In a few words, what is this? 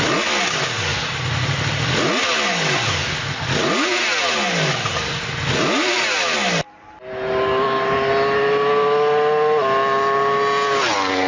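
motorcycle engine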